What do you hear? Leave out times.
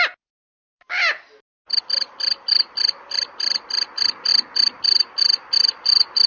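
A green-winged macaw gives about eight harsh squawks.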